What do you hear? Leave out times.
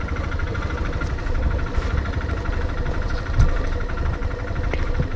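A vehicle engine running steadily.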